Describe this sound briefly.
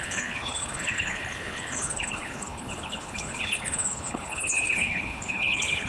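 Several species of Australian birds calling together: short repeated notes in quick runs of three or four, and sharp high chirps that fall in pitch, over a steady background hiss.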